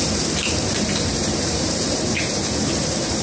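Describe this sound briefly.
Close-miked eating: biting and chewing corn on the cob, with scattered short clicks and taps from handling food on the platter, over a steady background hiss.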